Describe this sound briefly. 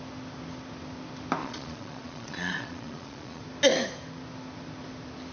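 Close-up eating sounds: a handful of wet mouth smacks and sharp clicks and knocks.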